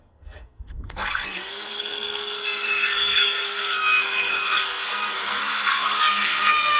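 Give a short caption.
Stanley FatMax V20 18V cordless circular saw with a 165mm blade cutting 8mm melamine-faced chipboard. A few handling knocks come first.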